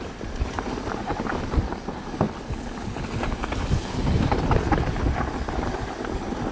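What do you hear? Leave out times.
Mountain bike riding along a trail, its tyres crunching and the bike rattling, with wind buffeting the camera's microphone.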